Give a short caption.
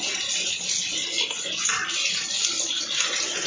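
Soft, continuous scraping and rustling of cooked rice being scooped by hand out of a clay pot and dropped onto a steel plate.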